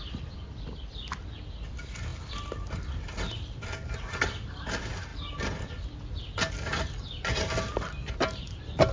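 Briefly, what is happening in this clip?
A scatter of sharp clicks and knocks from hands-on outdoor work.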